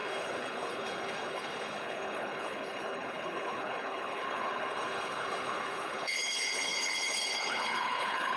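Speed skates' steel blades scraping and cutting the ice in a steady hiss as two skaters sprint away from the start of a 500 m race in an echoing indoor rink. About six seconds in, a louder, steady high-pitched ringing starts suddenly.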